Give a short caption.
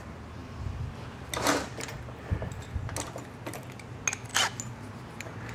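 Scattered light clicks and knocks of tools and metal being handled on a steel workbench, over a faint steady low hum.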